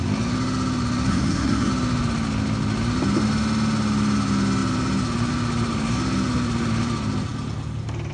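Suzuki Samurai's engine running at low revs as the 4x4 crawls up a steep ramp under load, its note rising and falling a little. The engine note fades about three-quarters of the way through, and a short burst of noise comes near the end.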